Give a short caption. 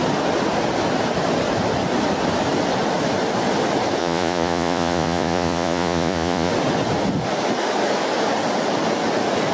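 Steady rushing of river water flowing over rocks.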